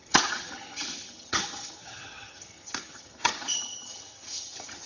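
Tennis ball struck by racquets and bouncing in a doubles rally on an indoor court: a serve hit about a third of a second in, the loudest, then about four more sharp pops, each echoing in the hall. A brief high squeak comes just past the middle.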